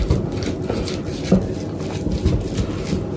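Metal fork mixing a soft tuna and egg-yolk filling in a small glass bowl: irregular light clicks and short scrapes of the fork against the glass, with soft squishing of the mixture.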